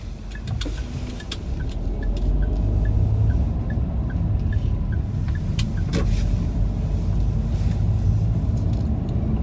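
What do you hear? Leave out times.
A car's engine and road noise heard from inside the cabin.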